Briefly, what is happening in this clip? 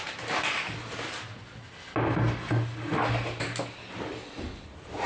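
Brushes, tools and small containers being picked up and set down on a work table: irregular clicks and knocks.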